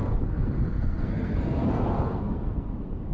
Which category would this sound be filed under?
Sound effects > Vehicles